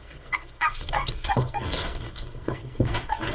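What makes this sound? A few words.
puppy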